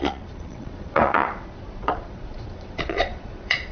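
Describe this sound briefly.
Dishes clinking together.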